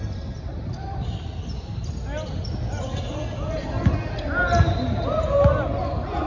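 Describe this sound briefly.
Gym sounds of a basketball game: the ball dribbling on the hardwood floor, with players and people on the sidelines calling out in an echoing hall.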